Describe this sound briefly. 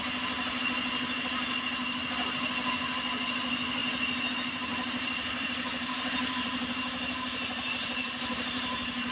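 Engine-driven circular saw bench running steadily as timber strips are fed through it: a constant engine hum with a steady high whine from the spinning blade.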